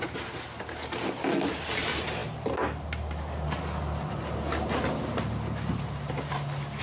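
Plastic wrapping rustling and polystyrene packaging being handled as a foam wing is lifted out of its box, with one sharp knock about two and a half seconds in.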